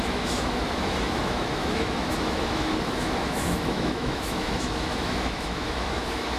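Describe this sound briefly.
81-740 Rusich metro train running at speed between stations, heard from inside the car: a steady, loud rumble of wheels on rail with a few faint clicks.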